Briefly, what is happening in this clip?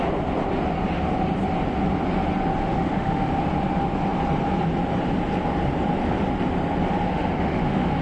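Prague Metro 81-71M train running through a tunnel with steady wheel and track rumble.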